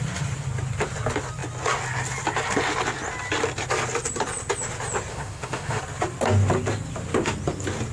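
Irregular clicks, taps and rustles of objects being handled at the ground, with two louder knocks about six and a half and seven and a half seconds in.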